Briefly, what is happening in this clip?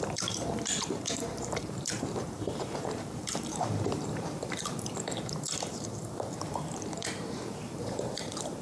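Close-up chewing of pomfret fish curry eaten by hand, with many short, sharp clicks and smacks scattered throughout.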